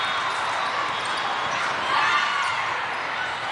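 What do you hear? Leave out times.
Indoor volleyball rally: ball contacts and players' footwork over a steady din of voices from the crowd and neighbouring courts, echoing in a large hall.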